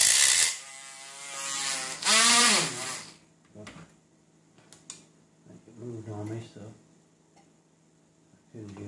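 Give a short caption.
A handheld rotary tool with a small cutting disc grinding a slot into the head of a tiny Allen screw to turn it into a flat-head screw.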